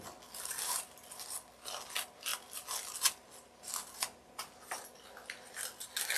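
Paper coffee filters crinkling and rustling in short, irregular scrapes as they are pressed and pinched into layers on a foam-board wing, with a louder spell of crinkling near the end as a fresh filter is handled.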